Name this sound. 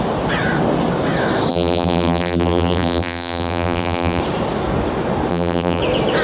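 birds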